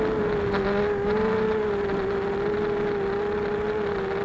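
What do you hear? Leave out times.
Brushless motors and 5-inch props of a 250-size FPV racing quadcopter, heard through its onboard camera.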